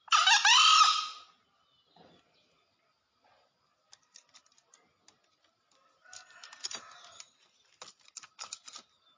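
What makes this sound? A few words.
junglefowl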